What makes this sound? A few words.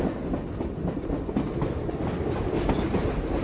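noise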